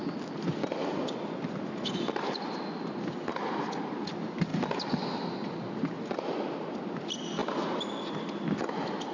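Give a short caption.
Tennis match in an indoor arena.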